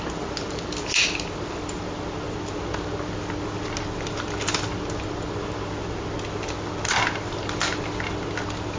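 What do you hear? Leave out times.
Scattered light clicks and taps of small plastic RC car parts and tools being handled during disassembly.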